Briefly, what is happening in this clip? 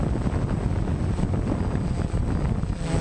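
A camera drone's electric motors and propellers buzzing steadily in flight, with the pitch shifting up and down several times as the motor speeds change. A thin high whine runs through it.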